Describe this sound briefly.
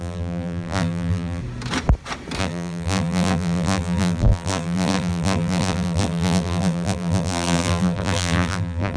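HP DeskJet 2330 inkjet printer working on a printout: a run of small mechanical clicks and rustles.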